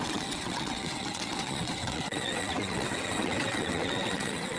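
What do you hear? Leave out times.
A small vehicle rolling along steadily, its motor giving a continuous whine over the rough rumble and crunch of wheels on gravel and dirt.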